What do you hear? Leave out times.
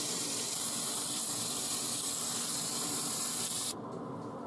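Tap water running hard into a sink onto tie-dyed T-shirts as hands rinse the excess dye out.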